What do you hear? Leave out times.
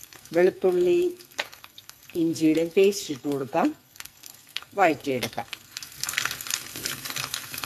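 Shallots, curry leaves and ginger-garlic paste sizzling in hot coconut oil in a clay pot, stirred with a steel ladle.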